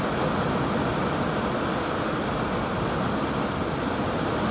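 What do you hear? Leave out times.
Thunderstorm ambience: a steady rushing noise with no distinct thunderclaps.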